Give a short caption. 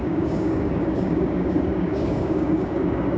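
MTR M-Train (Metro-Cammell electric multiple unit) running, a steady rumble and hum of traction equipment and wheels heard from inside the carriage.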